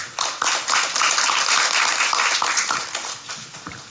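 Scattered applause from a small audience, fading out over the last second or so.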